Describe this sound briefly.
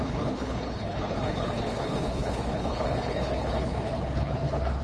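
Passenger trains running through the station. An NJ Transit diesel-hauled train makes a steady loud rumble, with sharp clicks of wheels over rail joints and a slowly rising whine.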